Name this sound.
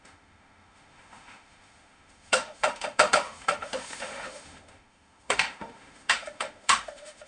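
air fryer basket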